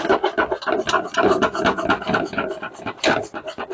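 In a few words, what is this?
ratchet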